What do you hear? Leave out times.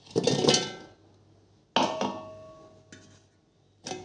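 Onion, green chilli and tomato pieces dropped into a stainless-steel mixer-grinder jar: a few separate clunks and clinks against the steel.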